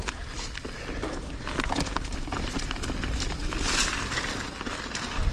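Mountain bike rolling fast down a dirt trail covered in dry leaves: tyre noise over dirt and leaves, with many small clicks and rattles from the bike and a low wind rumble on the helmet microphone. A louder rush of noise comes about three and a half seconds in.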